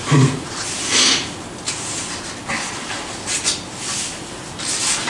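Paperback book pages being leafed through close to the microphone: a handful of short papery rustles, irregularly spaced about a second apart.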